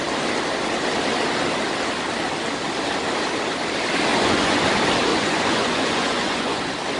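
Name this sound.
rain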